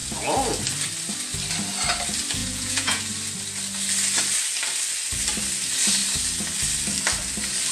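Sausages sizzling in a hot frying pan, with a few sharp clicks of metal tongs against the pan as they are turned.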